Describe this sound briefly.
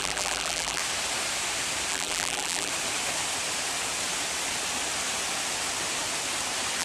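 Small waterfall spilling over rocks into a garden pond: a steady, even rush of falling water, bright and hissy.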